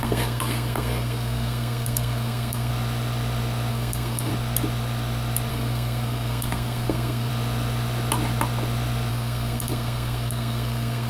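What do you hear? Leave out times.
Scattered computer mouse clicks, short and irregular, over a steady low electrical hum.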